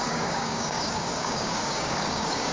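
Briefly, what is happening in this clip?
Steady outdoor background hiss with a few faint, short bird chirps.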